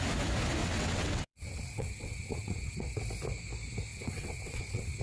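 A steady rushing noise that cuts off abruptly about one and a half seconds in. After it, insects trill steadily in two high, even bands, with light footsteps about twice a second on dirt ground.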